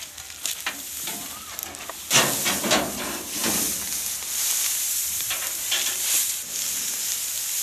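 Dry wheat sheaves rustling as bundles of harvested straw are shoved and piled by hand, loudest for about a second and a half near the middle.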